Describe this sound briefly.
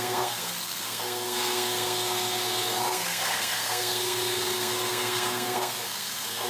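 Milling machine cutting a steel block with an indexable-insert milling cutter.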